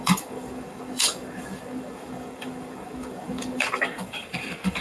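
Clicks at a computer: two sharp clicks in the first second and a half, another near four seconds, then lighter, quicker keyboard typing, over a faint steady low hum.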